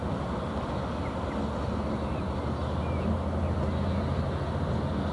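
Several coupled Class 70 diesel locomotives running light, their GE PowerHaul V16 engines giving a steady low diesel rumble that grows somewhat stronger about halfway through.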